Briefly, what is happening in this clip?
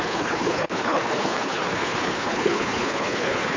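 Steady rushing of a river's white water in the canyon far below.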